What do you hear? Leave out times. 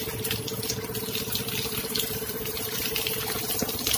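Water from a garden hose spraying onto leafy hanging-basket plants: a steady hiss of running water with many small drops pattering on the leaves, over a faint steady hum.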